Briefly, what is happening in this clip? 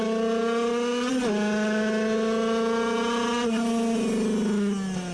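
A Puch Cobra 50cc air-cooled, piston-port two-stroke racing engine at high revs, heard from on board.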